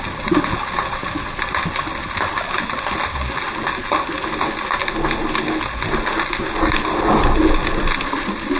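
Muffled underwater noise picked up by a GoPro camera submerged in the sea: a fluctuating low rumble of moving water with scattered faint clicks and crackles.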